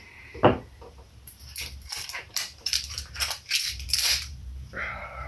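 A plastic seal being cut and peeled off the neck of a small glass hot-sauce bottle: one sharp snap about half a second in, then a couple of seconds of quick crackling and crinkling as the plastic tears away.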